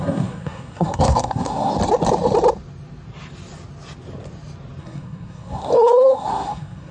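Metal scraping and rattling as the motorcycle's exhaust pipe is worked into place at the manifold, with a faint squeak through it. A short wavering squeal comes near the end.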